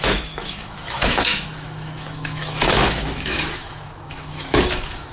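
Plastic folding table with metal legs being unfolded: the legs swing out and lock with about six sharp clacks and knocks, over a steady low hum.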